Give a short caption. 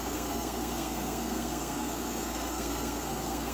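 Woodland Mills HM122 sawmill's gas engine running steadily as its bandsaw blade cuts through a pecan log.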